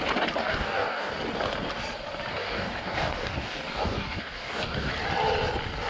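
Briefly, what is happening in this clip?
Mountain bike riding down a steep dirt trail: tyres rolling over the ground while the bike rattles and clatters over bumps, with wind rumbling on the microphone.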